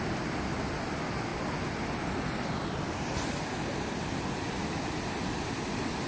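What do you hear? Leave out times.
Youghiogheny River whitewater pouring over a waterfall: a steady rush of falling water.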